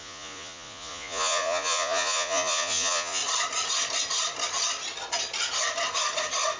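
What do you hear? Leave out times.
Wire balloon whisk scraping against the bottom of a cast-iron Dutch oven, whisking broth into a flour-and-margarine roux.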